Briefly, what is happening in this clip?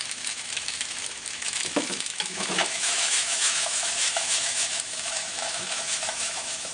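Macaroni, onion and other ingredients sizzling as they stir-fry in a frying pan. It is a steady hiss, broken a handful of times by a sharp scrape of the stirring utensil against the pan.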